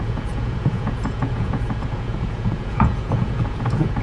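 Light clicks and taps from the drag adjuster knob of a spinning reel as it is fitted and turned onto the spool, with one sharper clink about three seconds in.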